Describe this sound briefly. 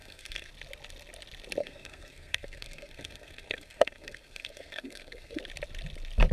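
Underwater ambience on a coral reef, heard through a submerged camera: a steady hiss with many scattered sharp clicks and crackles.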